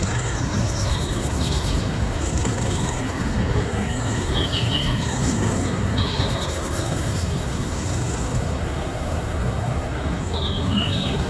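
Insects chirping in high-pitched stretches that start and stop every second or two, with short bird chirps scattered through, over a steady low background noise.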